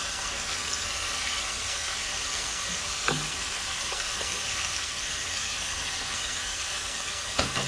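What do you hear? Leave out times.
Pork rib pieces sizzling steadily as they fry in hot oil in a pot.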